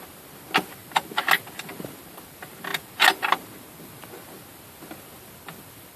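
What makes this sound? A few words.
rifle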